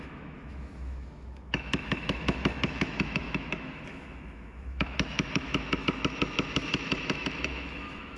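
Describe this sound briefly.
Rapid tapping of a carving chisel struck with a small wooden mallet, cutting into a wooden plate.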